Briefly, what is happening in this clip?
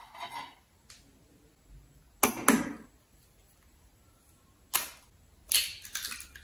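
An egg is cracked on a ceramic bowl and opened into it, with a few sharp clicks and knocks as it is handled.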